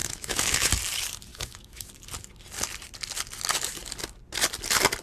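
Foil trading-card pack wrappers crinkling and tearing as Luminance football packs are ripped open by hand, in repeated bursts with short pauses.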